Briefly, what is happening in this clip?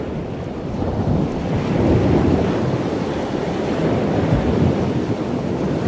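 Ocean surf.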